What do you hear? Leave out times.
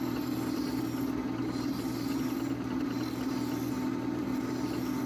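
Old flat-belt-driven metal lathe running under power with a steady hum, while a parting tool on slow power cross-feed cuts a bushing off brass bar stock.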